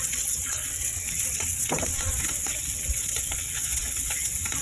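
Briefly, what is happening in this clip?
Egg mixture sizzling in a hot ridged frying pan over a campfire.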